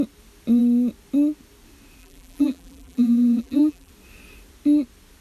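A woman humming a short three-note phrase three times over: a short note, a longer lower note, then a short higher one.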